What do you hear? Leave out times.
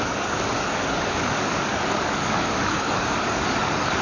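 Waterfall: a steady rush of falling water, growing slightly louder.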